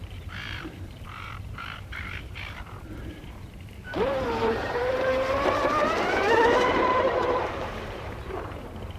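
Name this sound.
RC boat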